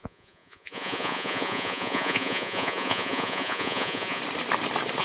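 Pot of soup bubbling at a hard boil, a dense steady crackling bubbling that starts abruptly about half a second in.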